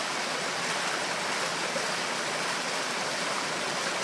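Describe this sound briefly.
Small woodland stream rushing steadily as it spills over a low dam of fallen branches and debris in a small waterfall.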